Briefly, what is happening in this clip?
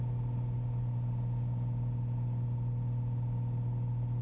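Piper Saratoga's six-cylinder piston engine and propeller running steadily in flight, heard inside the cabin: an even low hum with a few fainter, higher steady tones above it, unchanging throughout.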